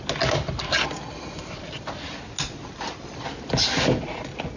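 Plastic sour cream tub being handled to get the sour cream out: a few sharp clicks and knocks of plastic, the sharpest about halfway through, and a short scrape near the end.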